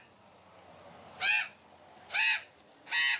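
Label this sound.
magpie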